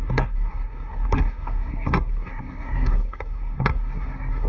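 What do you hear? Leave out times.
A racing eight under way, heard from a camera low on its hull: water rushing past makes a heavy, steady rumble. Frequent sharp clicks and knocks run through it from the boat and oars working.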